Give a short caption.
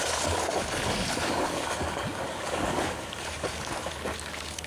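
River water splashing and sloshing around a blue heeler (Australian cattle dog) as it wades and swims.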